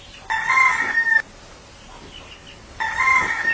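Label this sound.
rooster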